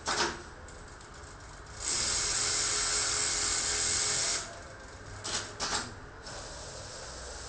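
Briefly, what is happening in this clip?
JOOKE computer-controlled pattern sewing machine stitching pocket flaps held in a template.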